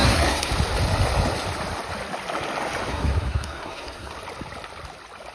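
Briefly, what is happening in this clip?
Large fish splashing and thrashing at the water's surface as they feed.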